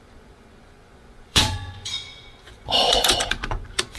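A .22 PCP air rifle shot with the pellet striking a steel target, a sharp crack followed by a brief metallic ring. A shorter clattering noise with a few clicks follows about a second and a half later.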